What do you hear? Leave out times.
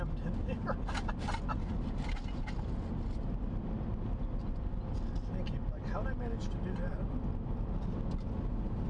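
Steady road and engine noise of a car driving at highway speed, heard from inside the cabin.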